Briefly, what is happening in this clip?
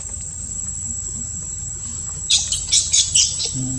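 Steady high-pitched insect drone.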